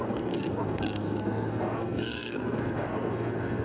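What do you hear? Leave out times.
Steady hum of a flex-wing trike's motor and rear pusher propeller in flight, under heavy wind rush over the microphone.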